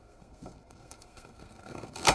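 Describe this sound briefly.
Hands handling and opening a cardboard case of trading-card boxes.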